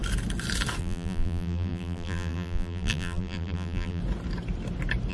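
Crunchy bite into a breaded Korean fried cheese corn dog lasting about a second, followed by chewing with scattered small crunches of the fried crust.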